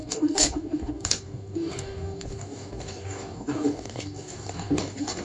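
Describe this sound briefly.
Wrapping paper and clear plastic being handled as a present is wrapped.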